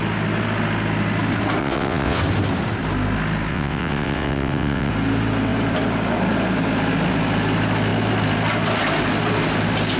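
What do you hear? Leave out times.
Diesel engine of a Doosan DX55W wheeled mini excavator running under hydraulic load, with bricks and concrete rubble clattering as the bucket digs and dumps.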